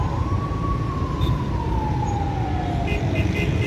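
A siren wailing once: its pitch rises quickly at the start, then falls slowly over about three seconds and fades out. Underneath is a steady rumble of road traffic.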